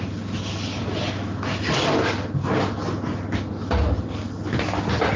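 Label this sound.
knocks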